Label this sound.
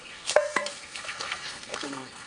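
metal plate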